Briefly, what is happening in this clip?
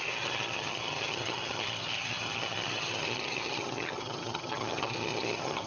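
Bench drill press running steadily with its bit boring a weight hole into a wooden crankbait body, a constant motor hum under the hiss of the bit cutting wood.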